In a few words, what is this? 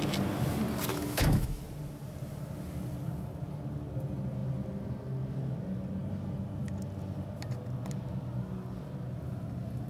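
car door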